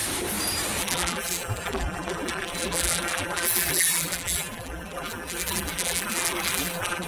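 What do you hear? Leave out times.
Loaded coal hopper cars of a freight train rolling past close by: a loud, steady rumble and clatter of steel wheels on the rails.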